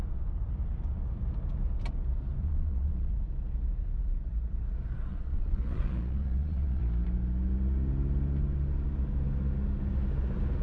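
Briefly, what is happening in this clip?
1995 Mitsubishi Pajero short-wheelbase with the 2.8-litre turbo-diesel and automatic gearbox, heard inside the cabin while driving: steady engine and road rumble.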